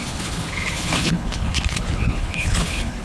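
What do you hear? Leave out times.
A rag wiping and rubbing solvent and excess super glue off a guitar's spruce top, with masking tape pulled away, in short scattered rubs and light ticks.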